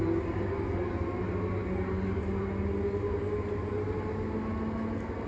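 Indian Railways EMU local electric train running away along the track: a continuous rumble with a steady low hum, slowly fading as it recedes.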